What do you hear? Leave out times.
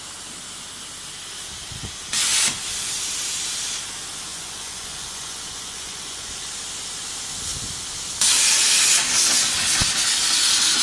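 CNC plasma cutter torch cutting sheet steel.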